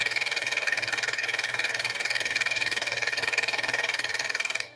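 A slotting cutter in a milling machine spindle cutting a groove into a 4140 steel block: a steady, high metallic cutting noise with a fast regular pulse from the cutter teeth. Close to the end it drops away suddenly to a faint hum.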